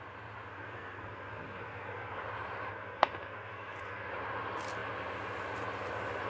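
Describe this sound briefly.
Napier-engined Class 55 Deltic diesel locomotive D9009 Alycidon approaching with a train of coaches, its engine note growing steadily louder.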